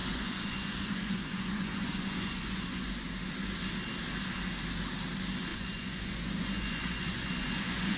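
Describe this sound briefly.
Aircraft engines running steadily: a continuous whine and rush with a thin high tone held throughout, swelling slightly a couple of times.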